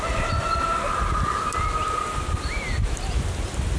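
Domestic chicken calling: one long drawn-out call lasting about three seconds, with a few short bird chirps over it and some low bumps.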